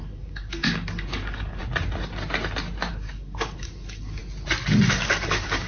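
Small plastic clicks and scrapes as a trigger-spray head is screwed onto a plastic bottle, then, a little before five seconds in, the bottle is shaken hard for about two seconds, the liquid mixture sloshing inside.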